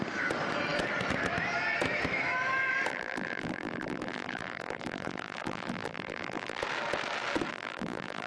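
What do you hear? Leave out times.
Aerial fireworks display.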